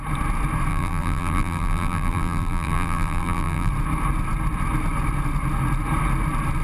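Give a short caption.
Steady rush of wind over an action camera's microphone, mixed with road and tyre noise, as a road bike rolls downhill at speed.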